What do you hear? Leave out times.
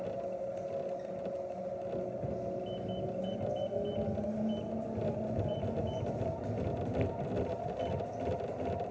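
Treadmill motor running with a steady whine.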